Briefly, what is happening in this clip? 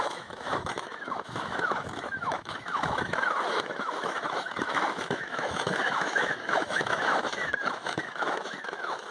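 Skis crunching and scraping over icy, refrozen crust on a packed snow trail, stride after stride: the ice on the crust is what makes the travel noisy. Separate crunches come first.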